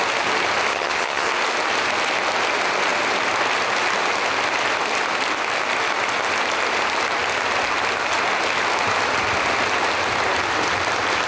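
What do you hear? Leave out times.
Concert audience applauding steadily: many hands clapping in a sustained ovation at the close of an orchestral performance.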